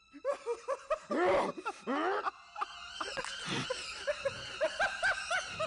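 A person laughing in quick repeated bursts, starting about half a second in, with a sharp click about three and a half seconds in.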